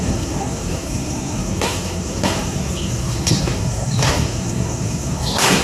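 Badminton rackets striking a shuttlecock during a rally: five sharp hits at uneven intervals, the loudest near the end.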